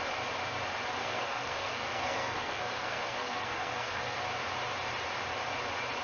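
Steady background hiss with no distinct sounds standing out.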